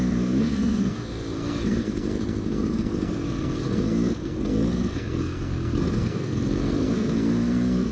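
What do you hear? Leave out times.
Dirt bike engine heard from on board while riding a twisty trail, revving up and dropping back again and again, with a few brief throttle-offs.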